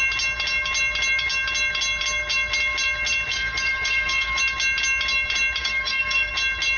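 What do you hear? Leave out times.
Approaching Canadian National freight's GE ET44AC locomotive sounding its horn.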